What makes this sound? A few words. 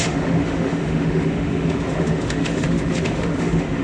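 food handling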